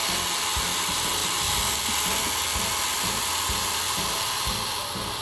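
Handheld hair dryer running steadily, its motor and fan giving a constant whirring hiss as it blows hot air onto a small circuit board.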